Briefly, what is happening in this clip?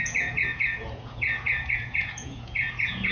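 Northern cardinal singing. It gives phrases of quick repeated whistled notes.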